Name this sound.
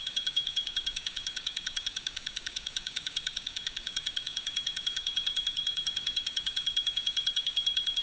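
watch movement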